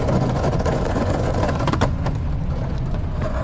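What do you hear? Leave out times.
Longboard wheels rolling over pavement with a steady rumble, and sharp clicks as the wheels run over the joints between concrete sidewalk slabs.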